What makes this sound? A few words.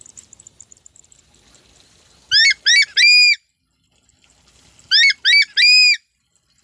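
bird of prey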